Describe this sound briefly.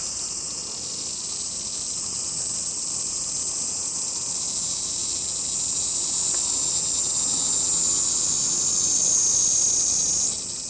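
Loud, steady high shrilling of cicadas in a dense chorus.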